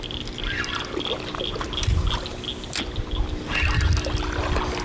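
Water trickling and splashing as a hooked fish is brought up to the boat, with a few small knocks and a sharp tap about three seconds in, over a steady faint hum.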